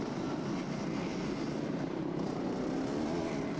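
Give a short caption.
Motocross bike engines revving hard as bikes race past, several at once.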